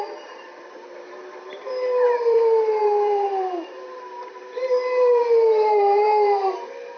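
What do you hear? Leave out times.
A wolf howls in protest as its mate is led away: three long howls, each sliding slowly down in pitch.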